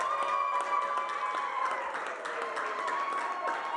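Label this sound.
crowd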